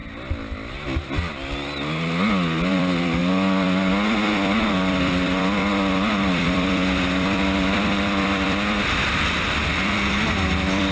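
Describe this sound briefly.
Honda CRF250R's four-stroke single-cylinder engine running hard under way.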